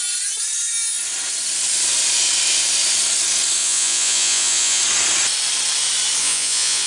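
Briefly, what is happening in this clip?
Angle grinder cutting through a steel bar, a continuous whine and hiss.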